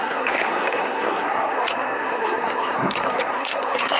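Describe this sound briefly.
Steady outdoor background hiss.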